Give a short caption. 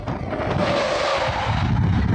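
Wind and wheel rumble from the open door of a moving passenger train.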